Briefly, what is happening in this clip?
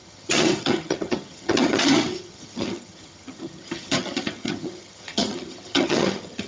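Sheet-steel wireway covers being fitted and pushed into place by hand: a run of metal clanks, knocks and scrapes, some hits leaving a short metallic ring.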